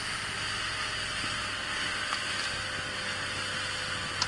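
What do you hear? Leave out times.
Outboard-powered fishing boat running at speed: a steady engine drone under the rush of wind and water on the hull.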